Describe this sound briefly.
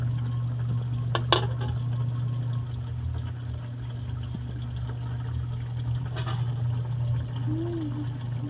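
Steady low hum throughout.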